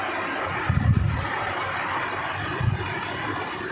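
Soft handling noise as knitted wool coats are shifted and spread out, over a steady faint hiss, with two dull low thuds, one about a second in and a smaller one near three seconds.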